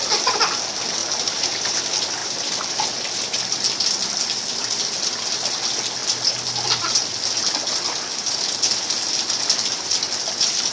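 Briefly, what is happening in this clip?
Steady rain falling on a wet concrete patio and puddles, an even hiss.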